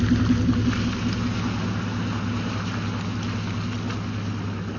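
Dodge pickup truck's engine running at steady revs, a low drone, over a hiss of tyres working through mud in two-wheel drive.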